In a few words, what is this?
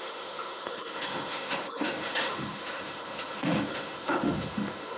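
tap water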